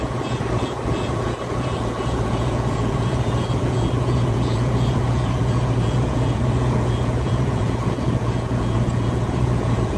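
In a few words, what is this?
machinery engine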